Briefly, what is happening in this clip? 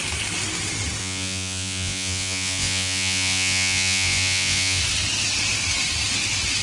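N-scale model train, a Kato Pocket Line steam locomotive pulling Tomix freight wagons on Tomix Super-mini track, running with a steady high whirring hiss of its small motor and wheels on the rails.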